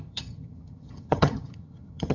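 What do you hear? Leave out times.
Stiff plastic air line tubing being handled and worked onto the brass fittings of an air-suspension control panel.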